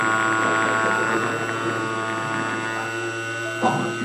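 Homemade MPCNC router cutting 2 mm craft foam, its Emax 2822 brushless motor spinning the cutter at about 6000 rpm while the stepper motors feed the head. The machine gives a steady electric hum made up of several steady tones.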